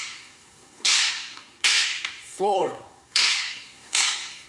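Arnis sticks striking each other: five sharp clacks at uneven spacing of roughly a second, each ringing out in the hall's echo.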